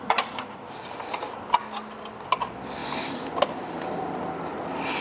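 Sharp metal clicks and taps as a bent metal strap bracket is worked into place over a small air compressor, then cloth rustling close to the microphone with two short swishes.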